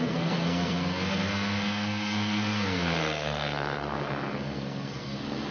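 Speedway bikes' single-cylinder methanol engines revving hard at the start line. The pitch climbs and holds, then drops about two and a half seconds in as the bikes leave the start and run into the first bend.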